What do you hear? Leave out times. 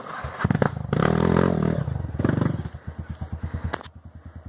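Dirt bike engine.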